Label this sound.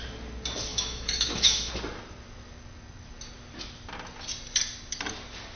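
hand tools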